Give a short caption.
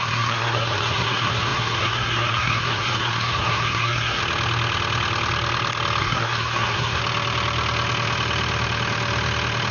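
2.5-litre turbo diesel engine of an LDV V80 van idling steadily.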